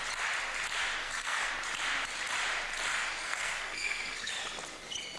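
Badminton doubles rally in a sports hall: sharp racket strikes on the shuttlecock over a steady murmur of crowd noise, with short high shoe squeaks on the court mat about three and a half to four and a half seconds in.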